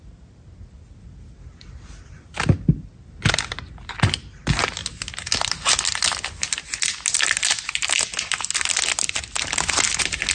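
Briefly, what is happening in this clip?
A small plastic toy wrapper being opened and crinkled by hand: a few separate snaps.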